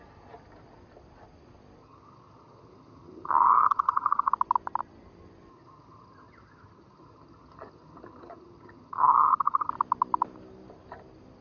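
Zebra dove (perkutut) lure call, given twice. Each call opens with a held note and breaks into a quick run of short, clipped coos.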